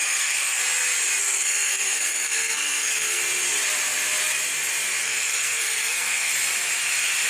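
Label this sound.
power tool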